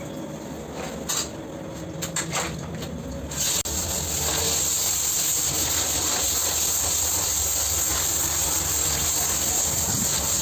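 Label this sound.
scrubbing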